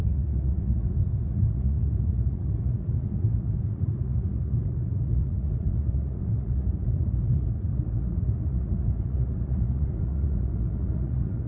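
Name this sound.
car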